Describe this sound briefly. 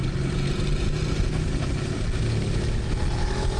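IZh motorcycle's two-stroke engine running steadily under way on a rough dirt track.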